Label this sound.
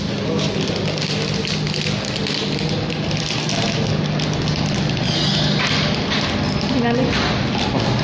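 voice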